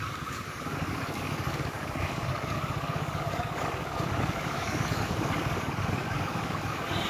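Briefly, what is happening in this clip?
Two-wheeler engine running under way, with road and wind noise rushing past.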